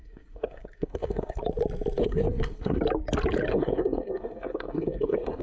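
Underwater sound picked up by a diver's camera: muffled water rushing and gurgling, with many small crackling clicks throughout.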